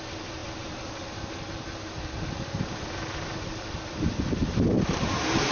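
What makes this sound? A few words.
car engine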